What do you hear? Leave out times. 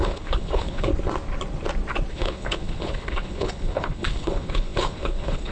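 Close-miked chewing of a mouthful of gimbap (seaweed-wrapped rice roll): an irregular run of small wet clicks and smacks.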